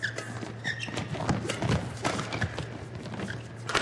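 Badminton rally: rackets hitting the shuttlecock in quick exchanges, with shoes squeaking and players' footsteps on the court. Near the end comes a sharper, louder hit, the cross-court smash that wins the point.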